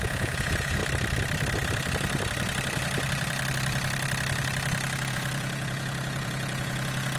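John Deere 770 compact tractor's three-cylinder diesel engine idling steadily, heard up close over the open engine bay. About seven seconds in it shuts off and runs down to a stop.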